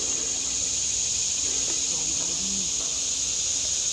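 Insect chorus: a loud, steady, high-pitched drone that does not let up.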